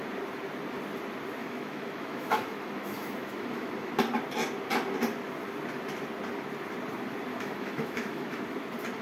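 Light clicks and knocks of a gold trophy cup's parts and plastic wrapping as it is handled: one about two seconds in, a quick run of five or so around the middle, and a few fainter ones near the end. A steady mechanical hum runs under them.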